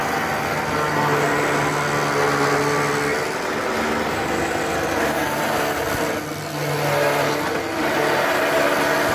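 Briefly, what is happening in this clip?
Overhead spindle router's spinning cutter shaping a willow cricket bat blade: a steady motor hum under a loud rasping cut that swells and eases as the blade is fed along beneath it, dipping briefly a few times.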